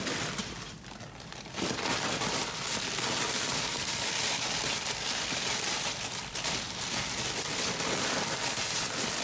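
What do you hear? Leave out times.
One sharp click.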